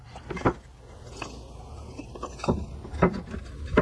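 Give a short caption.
Pieces of pallet wood being handled and set down on a wooden workbench: scattered light knocks and clacks of wood on wood, with some rubbing.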